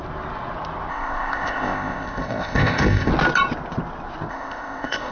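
Steady road noise inside a car driving on a highway, with a burst of loud knocks and clinks about two and a half seconds in and a single sharp click a couple of seconds later.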